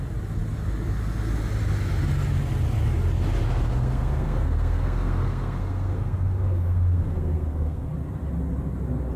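Jet aircraft passing high overhead: a steady low rumble that swells through the middle and eases off about seven seconds in.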